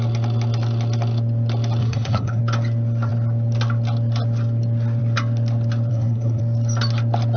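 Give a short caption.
Industrial cylinder-bed sewing machine stitching a zipper into a leather bag: its motor hums steadily with scattered clicks.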